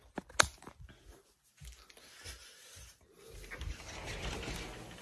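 Handling noise from a phone being gripped and moved, with a sharp knock about half a second in, a few lighter knocks, and rustling in the second half.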